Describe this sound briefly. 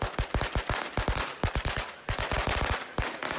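A string of firecrackers going off on the pavement.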